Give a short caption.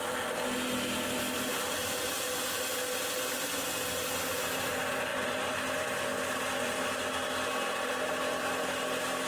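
CNC milling machine cutting aluminium with an end mill under a mist-coolant spray: a steady whir of the spindle and cut mixed with an even hiss.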